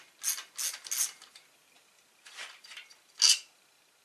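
Ratchet wrench clicking in short bursts as it backs out a water pump housing bolt on an outboard's lower unit, with one sharper, louder click about three and a half seconds in.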